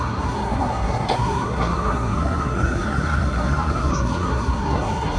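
Emergency vehicle siren on a slow wail, its pitch sliding down and back up about once every four seconds, over the steady rumble of city street traffic.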